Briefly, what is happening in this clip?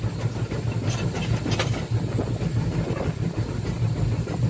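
Haine-Saint-Pierre steam locomotive running along the line: a steady rush of steam hiss and running noise.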